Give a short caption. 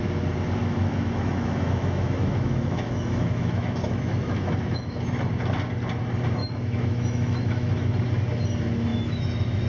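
Diesel engines of large Hitachi demolition excavators running steadily, the nearer a ZX490LCH with a 270 kW Isuzu 6UZ1X six-cylinder diesel.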